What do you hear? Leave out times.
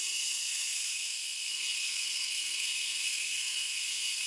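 3-channel infrared-controlled indoor micro helicopter flying: a steady high-pitched whine from its small electric motors and spinning rotors.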